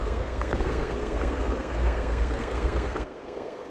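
Shallow stream rushing over stones, with a low rumble underneath. About three seconds in, the sound drops abruptly to a quieter flow.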